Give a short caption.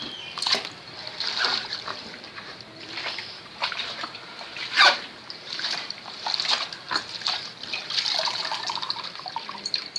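Hands swishing leafy greens in a tub of water and lifting them out into a steel colander: irregular splashing and dripping.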